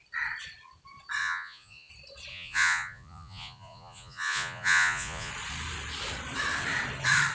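Hands stirring and crumbling fine, dry, cement-dusted sand in a plastic bowl: a soft gritty rustle that gets busier in the second half. Over it a bird calls again and again, short calls about once a second.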